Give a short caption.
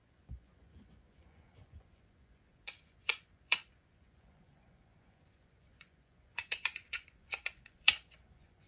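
Small sharp metallic clicks and clinks of a folding knife being handled during reassembly: steel blade, brass scales, screws and a small screwdriver. They come in scattered clusters.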